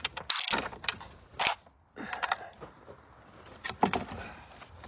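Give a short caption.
Irregular clicks, knocks and metallic rattling of hand tools and plastic fittings as a car's battery tray and battery are refitted in the engine bay.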